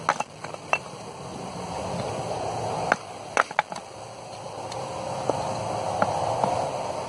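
A wooden baton striking the back of a small hatchet multi-tool's blade, driving it into a block of firewood to split kindling. Sharp knocks: two near the start, two about three seconds in, and one near the end.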